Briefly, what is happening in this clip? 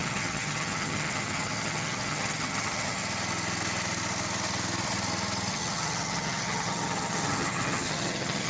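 6 hp Briggs & Stratton single-cylinder four-stroke engine, fitted as a replacement in a Case 210 garden tractor, running at a steady speed.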